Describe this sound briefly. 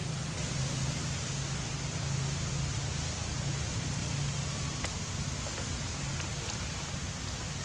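Steady outdoor background noise: an even hiss with a low, constant rumble and a few faint ticks. No monkey calls stand out.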